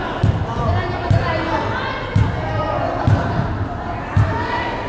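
A basketball dribbled on a hardwood gym floor at a slow, even pace of about one bounce a second, each bounce a sharp slap. Voices chatter in the background.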